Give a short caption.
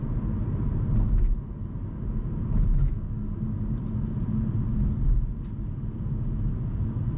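Hyundai Kona Hybrid driving on city roads: a steady low road and tyre rumble.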